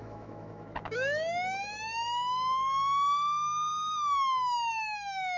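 Emergency-vehicle siren in a slow wail: about half a second in it starts and sweeps up in pitch for about three seconds, then slides slowly back down.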